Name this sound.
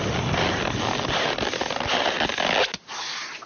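knife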